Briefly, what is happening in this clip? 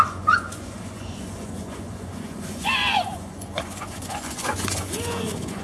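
Dogs giving short barks and yips.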